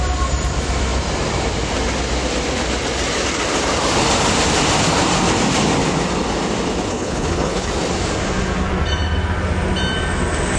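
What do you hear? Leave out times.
MBTA diesel commuter train with bilevel coaches passing through the station at speed: a loud, steady rush of wheels on rails with clickety-clack, over a low rumble.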